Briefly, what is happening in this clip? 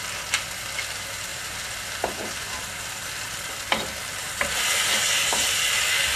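Diced chicken and bacon sizzling in a wok while a wooden spoon stirs and knocks against the pan in frequent short clicks.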